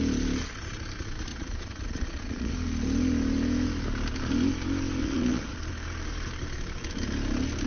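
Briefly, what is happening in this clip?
Off-road motorcycle engine running while riding a dirt trail, the throttle opened in repeated surges and eased off between them, with rattling from the bike over the rough ground.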